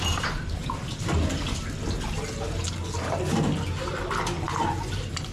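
Liquid sloshing and dripping in a cooking pot, with a few light clicks and knocks of pots and lids, over a steady low hum.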